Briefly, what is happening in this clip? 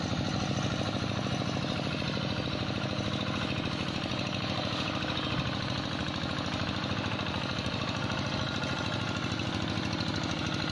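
Two-wheel hand tractor's single-cylinder diesel engine chugging steadily under working load as it drags its cage wheels through a flooded rice paddy, growing slightly fainter as it moves away.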